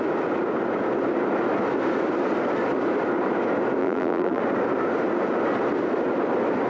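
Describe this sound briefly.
Steam locomotive approaching and passing at speed with its train of coaches.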